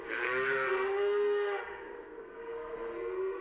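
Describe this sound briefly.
A herd of cattle in a stockyard mooing, several cows calling at once with long, overlapping moos that rise and fall in pitch.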